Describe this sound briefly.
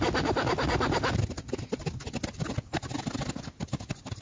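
Small knife blade shaving and scraping a wooden stick in quick repeated strokes while a spoon is whittled.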